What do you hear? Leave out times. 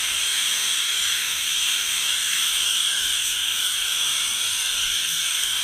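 Gravity-feed paint spray gun hissing as it sprays basecoat in long steady passes.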